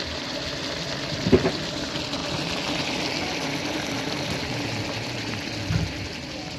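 Steady sizzling hiss of a large pot of liver stew cooking on the heat, a little louder midway. A short knock about a second in.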